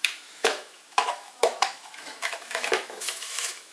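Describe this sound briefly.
A hard plastic handheld car vacuum cleaner and its cardboard box being handled: a string of irregular clicks, knocks and rustles as the parts are lifted out and set down.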